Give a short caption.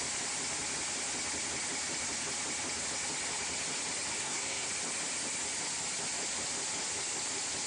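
XG2000 automatic through-hole insertion machine running continuously as it inserts components into LED lamp circuit boards: a loud, steady mechanical noise with a high hiss and no pauses.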